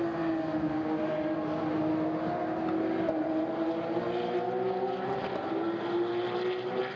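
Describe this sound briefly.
Porsche 911 GT3 racing cars' flat-six engines running hard at racing speed, the engine note sliding down and back up several times as the cars shift and take the corners.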